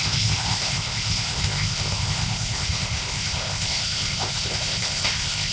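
Chopped tomatoes with almond and cashew pieces sizzling steadily in a non-stick pan over a high gas flame, with a low steady hum underneath.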